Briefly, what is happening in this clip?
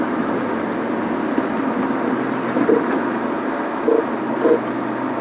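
A game-drive vehicle's engine running steadily as it creeps along behind the animals, under a constant hiss.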